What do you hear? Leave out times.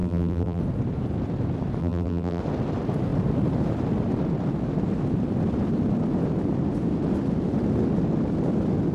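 Car driving along a gravel road: a steady low rumble of tyres and engine with wind buffeting the microphone.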